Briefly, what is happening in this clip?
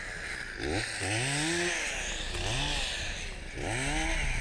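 Chainsaw engine revving up and down over and over.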